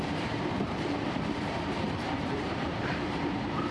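Interior of a moving 12-series passenger coach: steady running noise of wheels on rail with some clickety-clack, over the constant drone of the Suhafu 12 car's underfloor diesel generator engine.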